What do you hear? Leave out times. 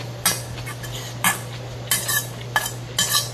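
Metal spoon scraping and clinking against a tilted stainless-steel bowl, each clink with a short ring.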